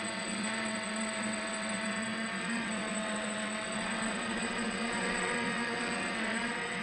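DJI F550 hexacopter's six electric motors and propellers buzzing steadily in flight, heard close up from a camera on the frame, the pitch wavering slightly as it turns. A thin, steady high whine sits above the buzz.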